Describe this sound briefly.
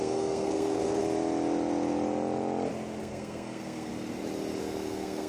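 KTM 990 SMR supermoto's V-twin running through a Leo Vince aftermarket exhaust under riding load, with wind noise.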